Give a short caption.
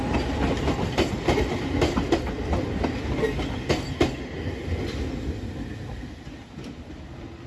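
Toyama Chihō Railway 14760 series electric train, set 7 with a Kuha 175 trailer, approaching and passing close by. Its wheels clatter over the rail joints.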